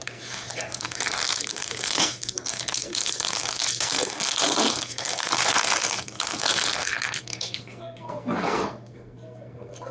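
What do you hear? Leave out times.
Foil wrappers of Upper Deck hockey card packs crinkling and tearing as the packs are ripped open by hand, in irregular bursts.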